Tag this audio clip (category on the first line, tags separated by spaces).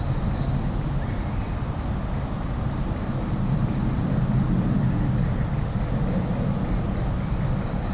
Soundscapes > Nature
data-to-sound alice-holt-forest raspberry-pi field-recording weather-data soundscape artistic-intervention phenological-recording natural-soundscape modified-soundscape sound-installation Dendrophone nature